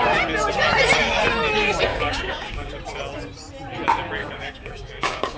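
Background voices chatting, then sharp, hollow pocks of pickleball paddles striking the plastic ball: one a little over three and a half seconds in and two in quick succession near the end.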